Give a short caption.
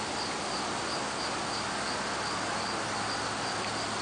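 Crickets chirping in a steady, evenly pulsed high trill over a faint even hiss.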